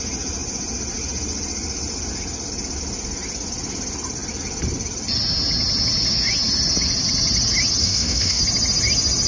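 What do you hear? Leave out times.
A chorus of insects singing outside, a steady high-pitched shrill trill with no break.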